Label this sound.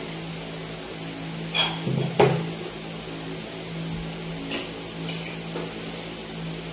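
cutlery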